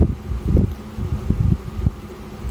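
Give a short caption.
Kitchen knife chopping bird's eye chillies on a plastic cutting board.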